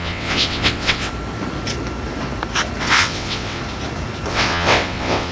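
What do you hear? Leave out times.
Sheets of paper rustling.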